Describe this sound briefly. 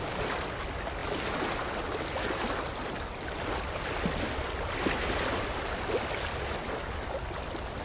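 Steady hiss of dental suction and water spray during tartar scaling, with a few faint clicks.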